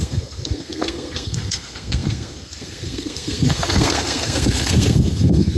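Old Polish and Rzeszów breed domestic pigeons cooing, the low repeated coos growing louder about two-thirds of the way in, with a few faint clicks.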